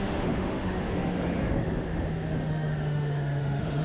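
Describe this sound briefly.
Kawasaki Z1000SX inline-four engine running, its pitch rising and falling repeatedly with the throttle, over a steady rush of wind and road noise.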